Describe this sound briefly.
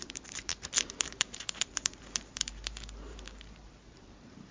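Long acrylic fingernails and thin wooden picks scratching and picking through hair and at the scalp close to the microphone.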